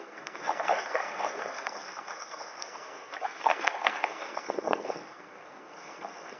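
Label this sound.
fish splash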